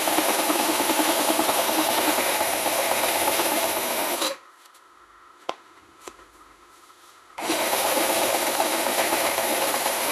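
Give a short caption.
Electric sewing machine stitching through paper in three steady runs with short stops between them.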